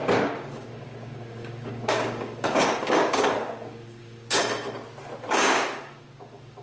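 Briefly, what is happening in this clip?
Wooden drawer of a shop-built router-table stand being slid open and pushed shut several times by hand. There are short sliding runs and sharp wooden knocks as it stops against the frame.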